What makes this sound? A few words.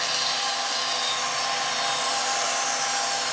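power tool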